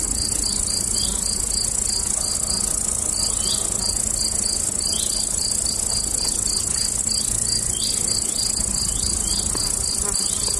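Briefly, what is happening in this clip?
Crickets stridulating.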